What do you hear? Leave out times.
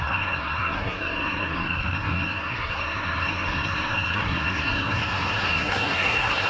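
Airbus A320-214's CFM56-5B turbofans at take-off thrust during the take-off roll: a high fan whine over a steady roar.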